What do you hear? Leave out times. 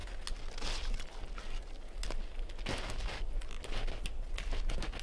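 Dry dead branches and twigs snapping and cracking as they are broken off a fallen tree, with many sharp snaps and a few longer rustles of brush.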